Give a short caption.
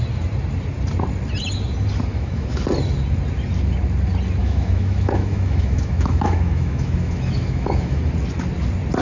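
Tennis balls struck by racquets in a baseline rally.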